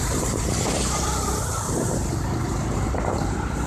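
Honda Twister motorcycle's small single-cylinder engine running as the bike rides along, mixed with steady wind and road noise on the microphone. A voice starts right at the end.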